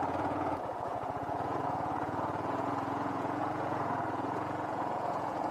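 Motorcycle engine running steadily at low speed while being ridden, heard fairly quietly; its level dips slightly about a second in.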